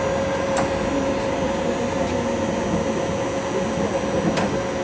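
Feeler turret lathe running with a steady machine hum and an even whine, with two sharp clicks, about a second in and near the end, as buttons on its control panel are pressed.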